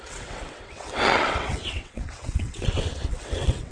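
Footsteps and rustling through wet grass, irregular soft thumps, with a short rush of noise a little after a second in.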